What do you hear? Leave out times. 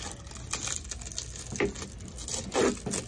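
Thin clear plastic protective film on a new headlight crinkling and rustling in irregular bursts as it is handled and peeled.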